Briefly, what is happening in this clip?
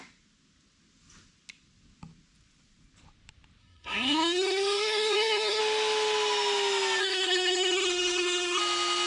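A VEVOR magnetic drill's electric motor, after a few light clicks from handling, spins up to a steady high whine.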